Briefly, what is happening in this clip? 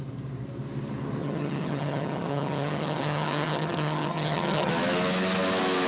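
Four North American Harvard trainers, each with a Pratt & Whitney R-1340 nine-cylinder radial engine, running in close formation.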